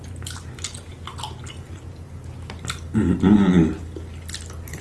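Close-miked chewing and wet mouth clicks of a man eating jerk chicken and shrimp. Two and a half seconds in comes a short, wordless hum of the voice, the loudest moment.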